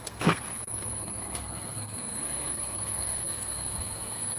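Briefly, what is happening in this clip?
Small 12-volt DC blower on a wood gasifier running with a steady high whine.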